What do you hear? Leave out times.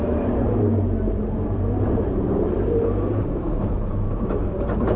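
JCB Loadall 531-70 telehandler's diesel engine running under changing load from inside the cab, its pitch rising and falling as the machine manoeuvres with a bucket of cattle muck.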